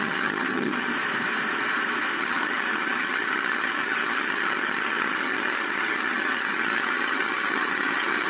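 A steady, even hiss like static.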